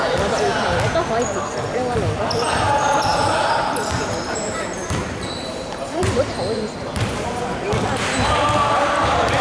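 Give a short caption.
Basketball game sounds echoing in a large indoor hall: a basketball bouncing on the wooden court, many short high-pitched sneaker squeaks, and a steady mix of indistinct voices from players and people at the sideline.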